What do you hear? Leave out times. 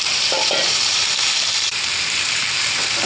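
Chicken curry sizzling as it fries in a pan, with a steady hiss. A metal spatula stirring it clicks and scrapes against the pan now and then.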